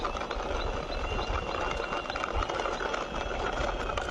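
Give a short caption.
Plastic toy excavator truck's wheels rolling and rattling over a rough concrete wall top as it is pushed along by hand, with a thin high whine over the steady grinding noise.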